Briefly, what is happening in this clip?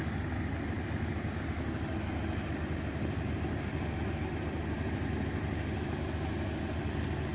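Tractor engine running steadily while pulling a mixer feed wagon that is unloading feed along a trough.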